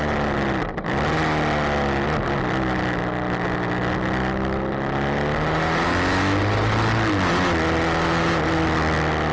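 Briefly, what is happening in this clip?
BMW F800R motorcycle's parallel-twin engine running under way, its revs rising and falling again and again through the bends.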